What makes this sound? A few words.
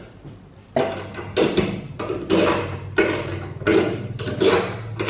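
spanner and bolts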